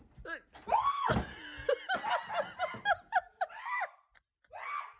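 A person screaming in fright, then shrieking and laughing in a quick run of short, high-pitched bursts, a startled reaction to what looks like a snake on the floor.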